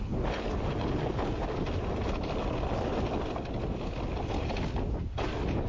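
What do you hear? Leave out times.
Wind buffeting the microphone of a camera on an electric mountain bike riding fast down a dirt trail: a loud, steady rush of noise.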